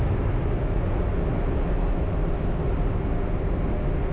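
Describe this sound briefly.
Cabin sound of a moving bus: its 2009 Hyundai diesel engine running with road rumble, the engine note slowly rising and falling with speed.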